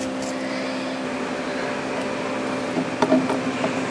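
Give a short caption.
Scattered light metallic clicks and taps of a small pick and fingers working in the bearing bore of a brake lathe's spindle housing, over a steady hum.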